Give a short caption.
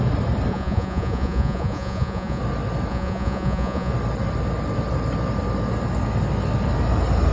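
Lennox outdoor AC condensing unit running, its compressor and condenser fan making a steady loud drone, with the contactor held in by hand. The liquid line service valve is closed, so the compressor is pumping the system's refrigerant down toward zero psi.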